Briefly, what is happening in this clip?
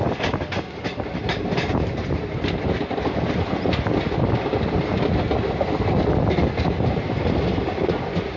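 Passenger train running along the track, heard from inside the coach: a steady rumble with the irregular clickety-clack of the wheels over the rail joints.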